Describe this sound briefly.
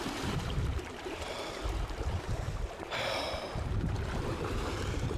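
Shallow river running over a riffle, a continuous rush of water, with wind buffeting the microphone in low gusts.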